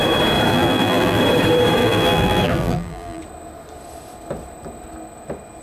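CNC router and its dust collector running: a rushing noise with a steady high whine over it, growing louder, then stopping abruptly about two and a half seconds in. After that a faint high hum remains, with two light clicks.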